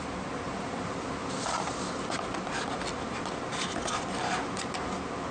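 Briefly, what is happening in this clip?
Small cardboard box being picked up and turned in the hands: light rustling and tapping of fingers on the cardboard.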